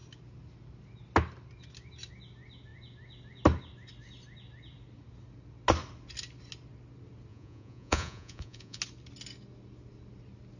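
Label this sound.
throwing knife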